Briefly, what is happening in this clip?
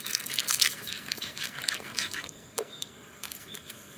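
Water dripping and splashing from goat lungs lifted and rinsed in a bowl of water.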